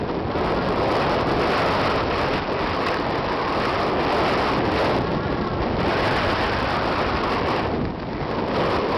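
Heavy wind buffeting a helmet camera's microphone on a fast downhill mountain bike run, mixed with the rumble and rattle of the bike rolling over a dry dirt trail.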